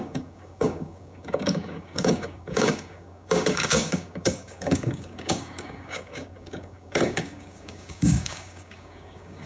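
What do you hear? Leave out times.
Screwdriver turning screws at the hinge of an insulated door on a stainless steel 12 V oven.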